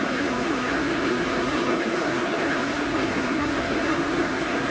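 Electric fan of a cylinder-cooling test jig running steadily: a constant hum with a fixed pitch over a rush of air.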